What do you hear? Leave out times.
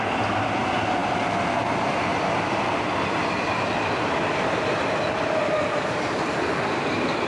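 Metro-North Kawasaki M8 electric multiple-unit train passing close by: a steady, loud rush of steel wheels on rail with a faint high whine over it.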